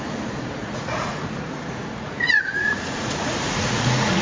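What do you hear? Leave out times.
Steady outdoor noise of a demolition site.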